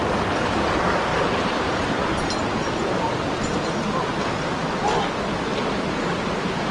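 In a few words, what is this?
stream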